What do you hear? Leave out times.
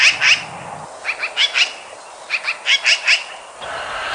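Eurasian magpie chattering: four quick rattling bursts of harsh notes, several notes each, separated by short pauses.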